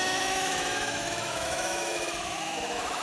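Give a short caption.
Several radio-controlled race cars' motors whining at once, their pitches rising and falling as they rev around the track. The sound fades gradually.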